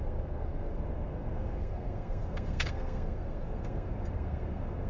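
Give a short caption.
Truck's diesel engine idling, a steady low rumble heard inside the cab.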